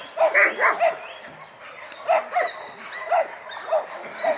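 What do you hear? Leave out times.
Dog barking over and over.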